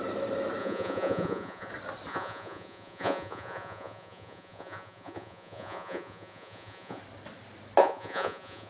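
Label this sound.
water tap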